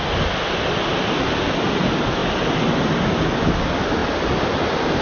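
Mountain stream cascading over rocks: a steady rush of water.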